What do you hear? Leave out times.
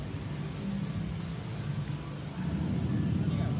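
Steady low rumble of a moving amusement-ride vehicle, swelling and easing a few times, with indistinct voices mixed in.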